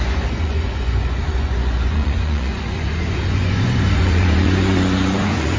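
DSB IC3 (MF) diesel multiple unit pulling away past the platform, its diesel engines running under load with a deep drone. The engine note steps up about three and a half seconds in as the train gathers speed.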